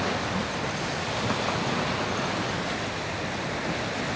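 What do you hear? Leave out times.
Choppy sea water washing steadily, with wind on the microphone and a faint steady low hum underneath.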